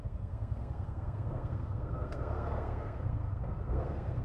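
Yamaha scooter riding along with its engine running, heard as a steady low rumble mixed with wind rushing over a handlebar-mounted microphone.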